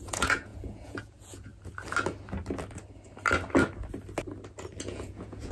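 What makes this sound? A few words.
bag handling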